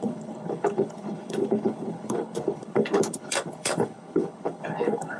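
A small transformer and its insulated wire leads being handled on a tabletop: irregular light clicks and rustling. The sharpest ticks come in a cluster near the middle.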